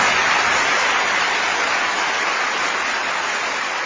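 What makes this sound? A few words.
audience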